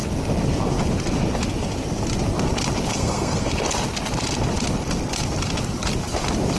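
Mountain bike rolling down a rocky singletrack: a steady low rumble from the tyres on stones and dirt, with frequent irregular clicks and rattles from the bike over the bumps.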